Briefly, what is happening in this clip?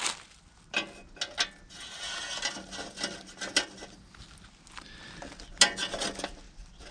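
Handling noises as perch are laid in layers into a metal hot-smoker box: a few scattered clicks and knocks, with rustling in between.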